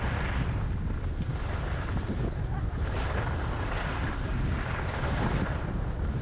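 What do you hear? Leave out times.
Wind buffeting the microphone of a skier's body-worn camera during a downhill run, as a heavy steady rumble. Over it.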